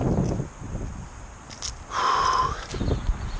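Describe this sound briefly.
Handling noise and water disturbance as a landing net holding a pike is lowered into canal water to release the fish.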